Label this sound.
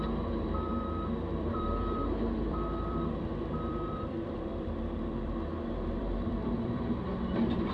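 backup alarm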